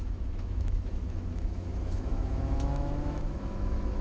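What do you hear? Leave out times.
Fiat 124 Coupe engine heard from inside the cabin on a hill climb. Its note rises several times as it pulls through the gears, over a heavy, steady low rumble of engine and road.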